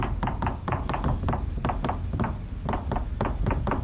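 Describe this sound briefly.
Chalk writing on a blackboard.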